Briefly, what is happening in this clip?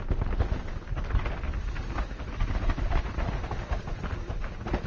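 Mountain bike riding down a dirt forest singletrack: heavy wind rumble on the camera mic over the crunch of the tyres and the rattle and knock of the bike over roots and rocks.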